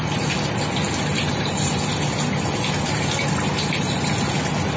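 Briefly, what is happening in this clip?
Steady outdoor ambience: a continuous high-pitched insect drone over a low hiss, with faint short chirps now and then.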